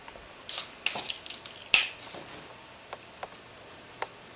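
Scattered sharp clicks and light knocks: a cluster in the first second and a half, the sharpest about two seconds in, then a few fainter single ticks.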